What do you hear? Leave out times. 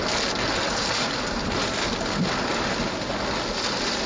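Steady hiss of rain and wind during a thunderstorm.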